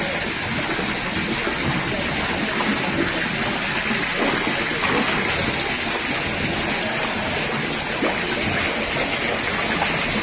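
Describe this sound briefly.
Shallow water in a fish tank rushing and splashing steadily, with scattered small splashes from wading and from fish moving in the water.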